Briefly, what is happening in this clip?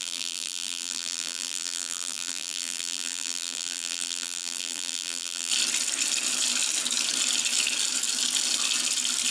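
Moen Arbor MotionSense kitchen faucet, switched on by its motion sensor, running a steady stream of water into a stainless steel sink.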